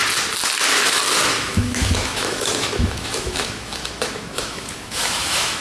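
Plastic bubble wrap crinkling and rustling loudly as a box is pulled out of it, for about two seconds. It then dies down to scattered small crackles and taps, with a couple of soft thuds as the cardboard box is set on the wooden table.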